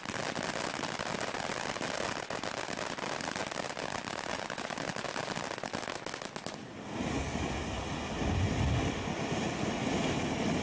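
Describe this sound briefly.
BA519 Hot Roll 200-gram firework fountain spraying sparks with a steady hiss.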